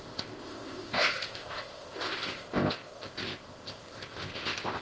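Hands tapping and brushing against a large inflated punching balloon: a handful of light, irregularly spaced taps, with a faint steady hum beneath.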